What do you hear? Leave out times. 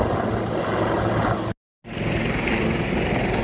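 Wind buffeting the microphone on a ship's open deck, over a steady low drone of engines and a helicopter flying near the ship.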